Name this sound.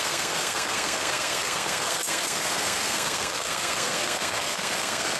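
rain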